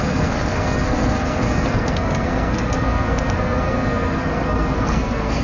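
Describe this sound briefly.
Lathe and tool-post grinder running while grinding a rubber roller's shaft: a steady machine hum with several steady tones.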